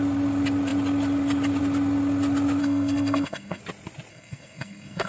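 A steady low hum, about 20 dB louder than anything else, cuts off suddenly a little past halfway. Under it and after it come faint taps of a knife on a wooden cutting board as raw chicken fillet is cut into cubes, with one sharper knock near the end.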